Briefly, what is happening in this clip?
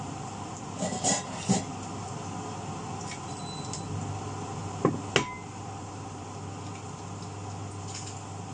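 A cooking utensil clinking and knocking against cookware now and then over a steady background noise. A few sharp knocks are spread through.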